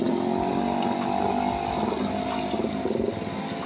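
Motorcycle engine running steadily, swelling louder about three seconds in as the rider works through the floodwater.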